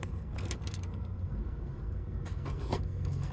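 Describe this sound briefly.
Bursts of crinkling and rustling as a white paper takeout bag is opened and the food is handled, coming in scattered clusters over the steady low rumble of the moving train.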